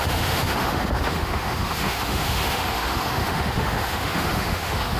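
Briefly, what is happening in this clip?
Small waves breaking and washing up on a sandy beach, with wind buffeting the microphone and a steady low rumble.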